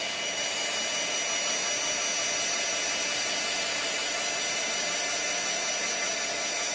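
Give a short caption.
Handheld heat gun running steadily, its fan blowing an even rush of air with a faint high whine, as it heats a polymer clay piece to crackle its surface.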